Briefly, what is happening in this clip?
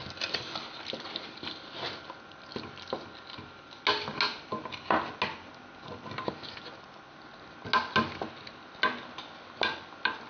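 Chicken drumsticks sizzling in a stainless steel pot, with a wooden spoon stirring and knocking against the pot.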